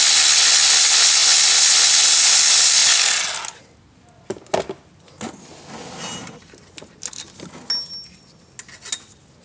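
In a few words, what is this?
power tool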